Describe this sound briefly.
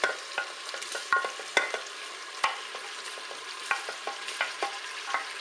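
Honey and vinegar sauce sizzling and bubbling in a Cookeo multicooker's bowl as duck breast slices are slid in and stirred with a wooden spatula.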